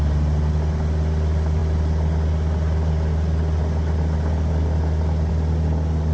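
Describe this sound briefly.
Engine and propeller of a single-engine light aircraft running at a steady drone.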